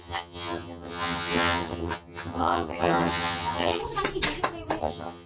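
Glassware and utensils clinking in short sharp clicks while people talk in the background.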